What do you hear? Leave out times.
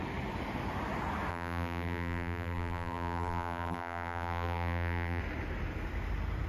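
Road traffic: cars and a box van drive past one after another, each pass swelling and fading as a whoosh of tyre noise, about five passes in all.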